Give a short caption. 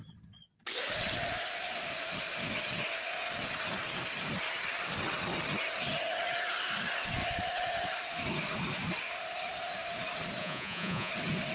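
Electric drill boring a row of holes through wood in short stop-start bursts, its motor whine rising and falling with each burst. After a short quiet gap with a few clicks, an angle grinder fitted with a sanding pad starts and runs steadily, sanding a wooden part.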